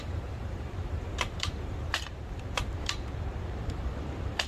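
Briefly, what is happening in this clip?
Hi-Point 9mm carbine being handled to clear a jam: about eight sharp metal clicks and knocks, unevenly spaced, as its action and magazine are worked.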